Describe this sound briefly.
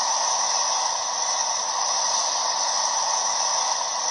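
Bachmann Sound Value DCC decoder in an HO-scale 2-8-0 steam locomotive playing its blower effect (function F4): a steady steam hiss from the model's small speaker.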